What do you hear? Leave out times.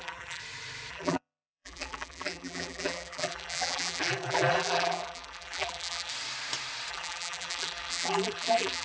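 Chopped ash gourd frying in hot oil in a metal kadai, sizzling steadily, while a metal spatula scrapes and stirs against the pan in repeated bursts.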